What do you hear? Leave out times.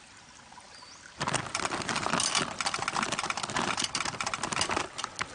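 Wood pellets poured into a Vargo titanium hexagon wood-gas stove.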